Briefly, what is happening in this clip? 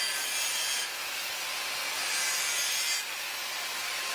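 Large forged steel knife blade rubbed back and forth on a sharpening stone. After a few separate strokes it becomes a harsh, continuous grinding hiss that swells and dips.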